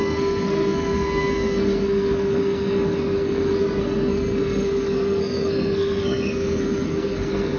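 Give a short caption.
CNC woodworking router and its dust extraction running steadily: a constant hum-whine over dense machine noise.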